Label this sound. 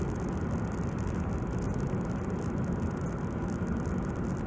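car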